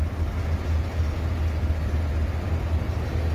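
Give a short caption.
Steady low drone of a 1986 Fleetwood Southwind motorhome's engine with road noise, heard inside the cab while cruising at highway speed.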